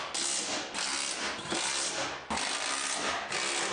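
A ratchet wrench tightening the sunroof assembly bolts. It clicks in about seven repeated strokes of roughly half a second each, coming at an even pace.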